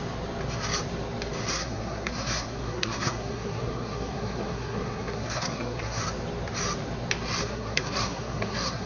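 Small hand file rasping in short back-and-forth strokes across the briar shank of a Dunhill pipe, about two to three strokes a second, with a pause of about two seconds midway. The strokes smooth out ridges in the shank.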